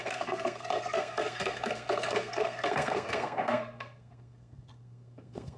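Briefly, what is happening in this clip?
Pancake batter being made in a mixing bowl.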